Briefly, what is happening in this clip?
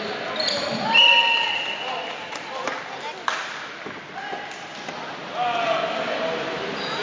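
Basketball bouncing on a hardwood gym floor with repeated sharp thuds, echoing in a large hall, with players' voices calling out on the court.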